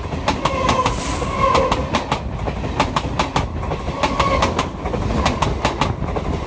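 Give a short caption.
Electric commuter train running directly over a microphone lying between the rails: a heavy rumble with rapid, irregular sharp clacks of the wheels on the rails and a wavering squeal now and then.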